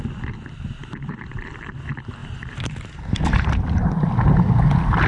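Sea water lapping against a surfboard, close to a camera at water level; about three seconds in, the whitewater of a breaking wave rushes over the board, much louder and splashing.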